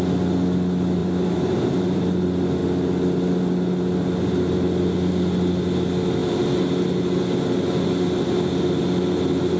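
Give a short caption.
Bombardier Dash-8 Q400 turboprop heard from inside the cabin in the climb: a steady propeller drone with a low hum over engine and air rush.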